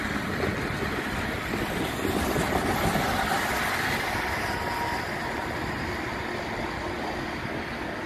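Steady outdoor rumble and hiss of wind on the microphone and distant road traffic.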